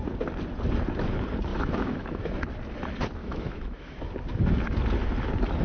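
Mountain bike tyres crunching and skittering over loose shale, with frequent sharp knocks and rattles from the bike hitting stones, over a low rumble of wind on the microphone.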